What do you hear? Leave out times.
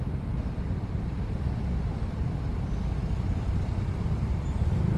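Steady low rumble of a motorcycle on the move, with wind and road noise on the rider's action-camera microphone.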